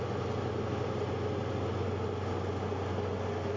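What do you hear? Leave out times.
Class 43 HST power car's diesel engine running with a steady low note, growing steadily louder as the InterCity 125 draws near at low speed and passes.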